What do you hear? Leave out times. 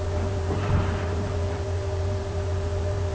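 Steady electrical hum: a low drone with a couple of higher steady tones above it, unchanging throughout.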